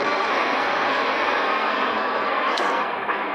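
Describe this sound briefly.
A truck's cab noise on the move: steady engine and road noise with a rattling cab.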